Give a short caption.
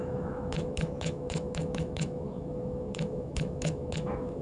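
Short runs of quick, sharp taps as numbers are keyed into a smartphone calculator app, over a faint steady hum.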